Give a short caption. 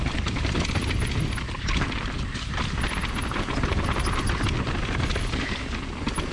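Mountain bike descending a dirt forest trail, heard from a handlebar-mounted action camera: a continuous rush of tyre noise and wind on the microphone, with the bike rattling and clattering over roots and stones.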